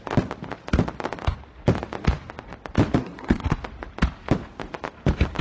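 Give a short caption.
Aerial fireworks fired as a rapid barrage.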